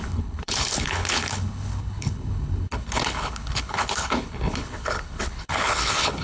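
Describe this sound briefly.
Handheld manual paper shredder cutting paper into strips.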